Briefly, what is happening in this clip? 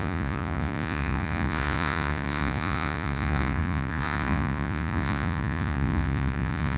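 Loaded mineral hopper wagons of a freight train rolling past on the rails, the wheels rumbling and clattering.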